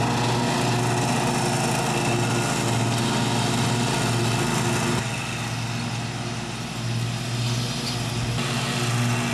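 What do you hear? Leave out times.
Zero-turn riding lawn mower's engine running while mowing, a steady drone.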